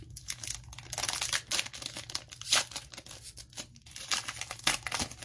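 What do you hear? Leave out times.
Foil wrapper of a Panini Playbook football card pack being torn open and crinkled by hand: irregular crackles and ripping noises.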